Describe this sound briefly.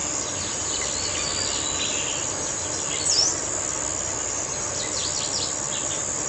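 Countryside ambience: a steady high-pitched insect drone, cricket-like, under frequent chirps and short calls of several songbirds.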